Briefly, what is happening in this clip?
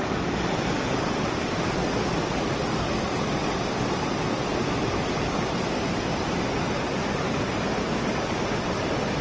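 Steady, unbroken rush of a mountain headwater stream, running high after heavy rain.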